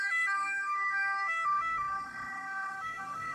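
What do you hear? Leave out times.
Ambulance siren sounding on a Fiat Ducato ambulance driving on an emergency call, a loud repeating pattern of steady tones without a rising or falling wail.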